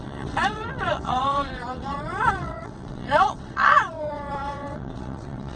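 A teenage girl making wordless whining, wavering vocal sounds, several long cries sliding up and down in pitch, after having her wisdom teeth out. Car road noise runs underneath.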